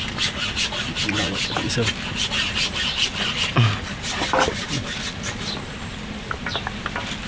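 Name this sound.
ambience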